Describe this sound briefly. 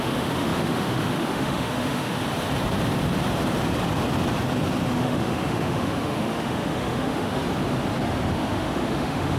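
Sea surf breaking and washing steadily against boulders, a continuous rushing noise with no pauses.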